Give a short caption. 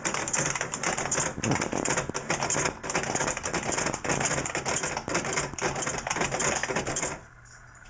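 OKI Microline 320 Turbo dot-matrix printer printing a line of text, along with typing on a PS/2 keyboard.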